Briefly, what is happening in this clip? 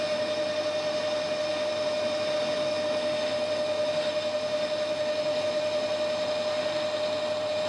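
Metal lathe running with a steady whine while an indexable-insert turning tool takes a cut along a metal bar toward a shoulder; the bar is a poor-machining material.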